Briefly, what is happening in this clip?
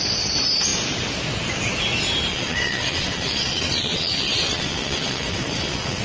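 Countryside ambience: birds chirping and calling over a steady high hiss.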